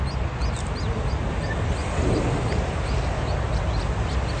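Mallard ducklings peeping: a steady run of short high peeps, about four a second, over a low rumble.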